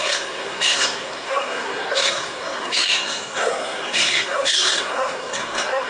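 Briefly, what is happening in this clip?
Parakeets calling in short, scattered bursts.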